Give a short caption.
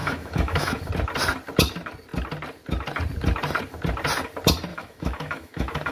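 Century-old Lister 3 hp side-valve petrol stationary engine running steadily, its valve gear and tappets clattering rapidly, with sharper bangs at uneven intervals.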